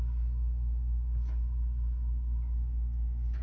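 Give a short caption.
A steady, loud low electrical hum with a buzz of evenly spaced overtones, coming from the Victron Quattro 48-volt inverter/charger compartment.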